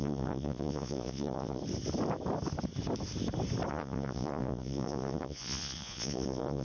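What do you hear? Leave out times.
Wind buffeting the microphone in uneven gusts, mixed with the swish and rustle of tall dry prairie grass brushing past as someone walks through it.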